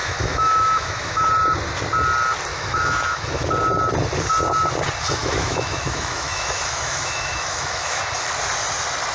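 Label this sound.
reversing alarm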